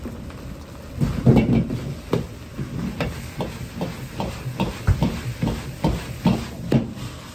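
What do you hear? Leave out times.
Metal wok ladle scraping and clanking rapidly against a carbon-steel wok as egg fried rice is stirred and tossed, over the steady hiss of the gas wok burner and the rice sizzling. The clanking comes in two long runs.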